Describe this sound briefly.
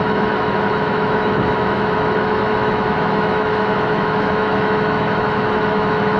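Metal lathe running steadily, a constant hum with several fixed tones and no change in speed, while a cobalt drill bit in the tailstock is hand-fed into the spinning workpiece.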